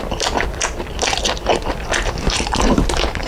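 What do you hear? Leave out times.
Close-up chewing and crunching of crispy deep-fried pork belly (lechon kawali): a steady run of sharp crackly crunches between bites.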